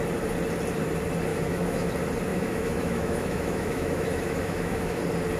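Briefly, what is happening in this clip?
Aquarium filter running: a steady motor hum under a constant wash of moving water.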